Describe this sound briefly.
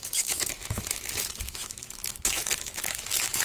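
Trading-card pack wrappers being torn open and crinkled by hand, in irregular rustling bursts that come and go throughout, with cards shuffled between them.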